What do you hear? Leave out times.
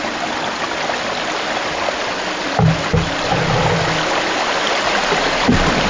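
Fast river water rushing around an open canoe as it runs a shallow weir under a bridge arch.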